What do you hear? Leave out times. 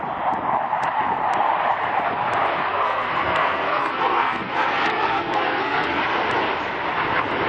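Steady jet noise from a pair of Blue Angels F/A-18 Hornets, twin-engine fighters, flying a low pass in formation.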